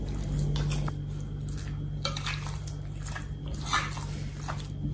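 Spoon mixing raw chicken pieces with curd and spice powders in a glass bowl: faint, irregular wet stirring sounds and light scrapes, starting about two seconds in, over a low steady hum.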